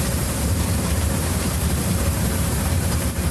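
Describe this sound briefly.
Steady low rumble of an amusement-park train ride, recorded from on board as it rolls along.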